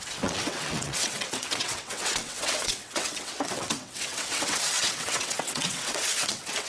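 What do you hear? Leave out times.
Hand demolition inside a house: a hammer knocking at wall framing while wall material is pried and torn away, with irregular knocks, cracks and clatter throughout.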